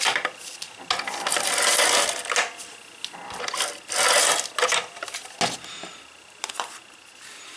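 ATG adhesive tape gun drawn across the back of a cardstock photo mat: two rasping runs of tape, each about a second long, followed by a few light clicks and taps as the mat is set down and pressed.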